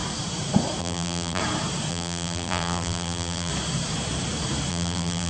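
Steady outdoor background: a low hum with a faint high, steady whine, and a few faint brief sounds. One short knock about half a second in is the loudest event.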